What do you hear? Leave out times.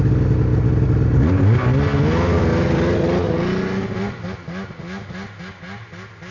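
Polaris XCSP 500 snowmobile's two-stroke engine running through a Sno Stuff Rumble Pack exhaust can.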